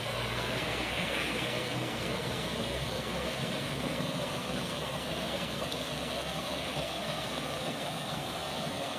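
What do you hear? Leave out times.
Steady rush of water spilling over a small concrete weir.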